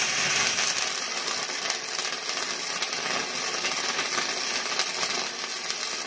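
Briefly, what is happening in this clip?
Arc welder laying a weld bead on steel angle iron.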